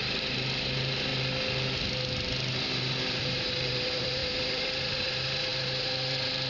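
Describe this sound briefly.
Jacobsen 14 LT garden tractor's engine running steadily as the tractor drives across the lawn.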